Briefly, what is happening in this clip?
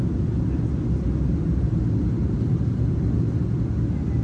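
Steady low rumble of a Boeing 787-9 Dreamliner's engines and airflow, heard inside the passenger cabin in flight shortly after take-off.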